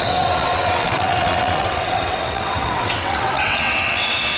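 Basketball bouncing on a gym floor amid court noise. About three and a half seconds in, a steady scoreboard buzzer starts suddenly and keeps sounding.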